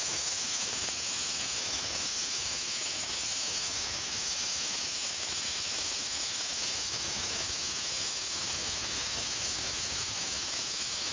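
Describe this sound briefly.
Sandblaster nozzle blasting abrasive onto a truck fender, making a steady hiss as it strips old paint and filler down to bare metal.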